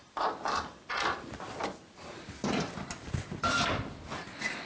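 Rubber fuel hose rubbing and creaking against a steel truck frame as it is fed through by hand, with irregular scuffs and a short squeak about three-quarters of the way through.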